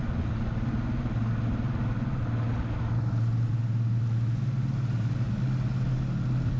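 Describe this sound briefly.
Mercury Optimax 200 HP two-stroke V6 outboard running steadily at cruising speed. The boat is under way, and the low drone holds an even pitch and level throughout.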